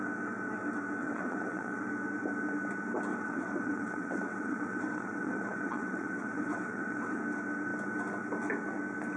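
Steady machine hum with a high whine in a kitchen, with a few light clicks and knocks of utensils and one sharper knock about three seconds in.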